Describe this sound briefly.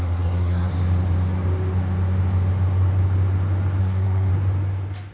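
Steady low rumble of an Opel passenger van's engine and road noise, heard from inside the cabin.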